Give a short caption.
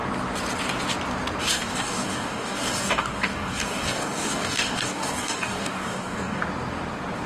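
Origami paper being folded and creased by hand.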